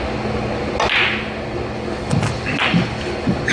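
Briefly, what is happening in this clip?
Snooker balls clicking.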